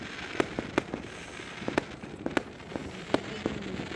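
Fireworks going off: a dozen or so sharp bangs at irregular intervals, sometimes two or three close together, over a continuous crackle from the bursting shells.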